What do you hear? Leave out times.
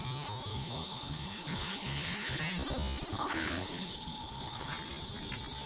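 A steady, high insect buzz, with a low, uneven rumble of wind on the microphone and a few scattered light clicks.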